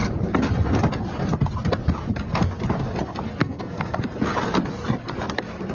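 Double-shaft shredder crushing and tearing a plastic jerrycan: a rapid, irregular run of cracking and snapping plastic over the low rumble of the running cutter shafts. The cracking thins out a little near the end as the last scrap is pulled through.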